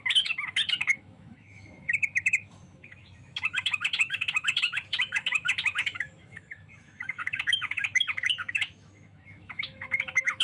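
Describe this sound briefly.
Female yellow-vented bulbul (trucukan) calling to draw males.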